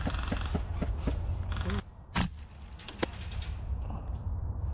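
Footsteps on wood chips, about three a second, for the first two seconds. Then a single airsoft rifle shot, followed under a second later by a sharp crack.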